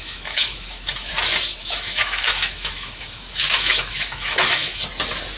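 Paper and cardstock pages of a handmade junk journal being turned by hand: a series of faint rustles and flicks, the sharpest about half a second in, at two and a half seconds and near the end.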